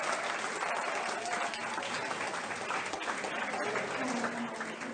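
Crowd applauding, many hands clapping in a dense, steady patter, with a few voices heard faintly within it.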